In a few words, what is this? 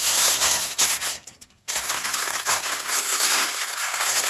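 crinkling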